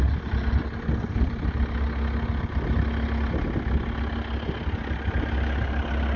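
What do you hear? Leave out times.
2005 Bobcat T300 tracked skid steer's diesel engine running.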